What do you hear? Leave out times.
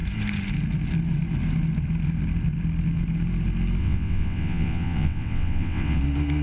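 Biland SA250 kart's four-stroke engine, heard close up from onboard, revving hard.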